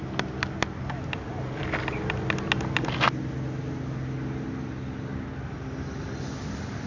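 A steady engine drone with a low even hum, with a run of sharp clicks over the first three seconds or so that stop suddenly.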